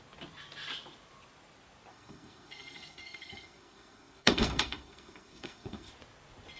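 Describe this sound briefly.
A mobile phone ringing unanswered.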